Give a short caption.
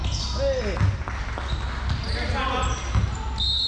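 Youth basketball game sounds in a large gym: a basketball bouncing on the hardwood floor and footwork on the court, with indistinct voices of players and spectators echoing in the hall.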